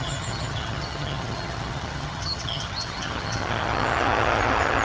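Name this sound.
waterfall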